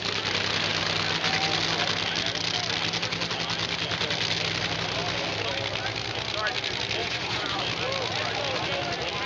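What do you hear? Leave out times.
Drag-racing engines idling steadily, with no full-throttle run, under crowd chatter.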